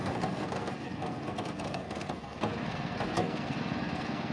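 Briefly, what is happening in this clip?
Pasquali SB30 two-wheel walking tractor's engine running steadily as the machine drives along, heard close up, with frequent knocks and rattles from the machine over rough ground.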